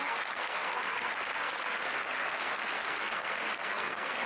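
Concert audience applauding steadily, a dense, even clatter of many hands clapping.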